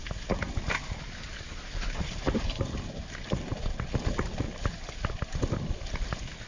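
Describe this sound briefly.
Mountain bike rattling and knocking over a rough dirt trail, with a steady rumble of tyres and wind on the handlebar-mounted microphone.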